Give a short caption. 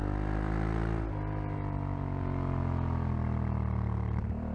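Honda Africa Twin CRF1100L's 1084 cc parallel-twin engine under way, its revs climbing again and again and cutting back sharply at each gear change or closing of the throttle.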